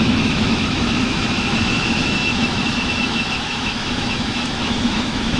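Honda TMX125 Alpha's single-cylinder four-stroke engine running at a steady, even speed, with a faint high whine that fades out about three and a half seconds in.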